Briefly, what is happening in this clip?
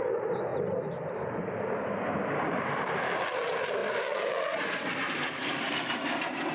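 F-16 fighter's jet engine running loud at display power, a continuous roar whose whining tones slide up and down in pitch as the jet climbs and turns.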